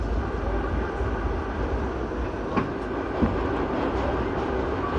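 New York City subway express train running, a steady low rumble with a couple of sharp clicks about three seconds in.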